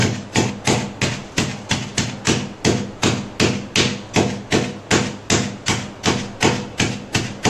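Back of a steel serving spoon beating chicken pieces wrapped in plastic against a stone counter, about three light, even taps a second, to flatten and tenderise the meat. The taps stop a little after seven and a half seconds in, followed by a brief crinkle of the plastic sheet.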